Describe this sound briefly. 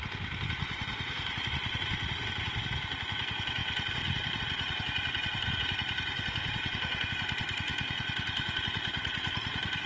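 Two-wheel walking tractors (Thai 'e-taek' iron buffaloes) ploughing a paddy field, their single-cylinder diesel engines chugging steadily.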